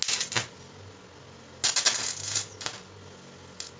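Stick (arc) welder crackling and sizzling in three short bursts as the electrode strikes an arc and lays tack welds on steel.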